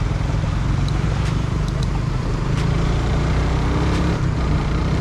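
Suzuki Raider R150 Fi's single-cylinder four-stroke engine running steadily while riding, heard from the handlebars with road and wind noise.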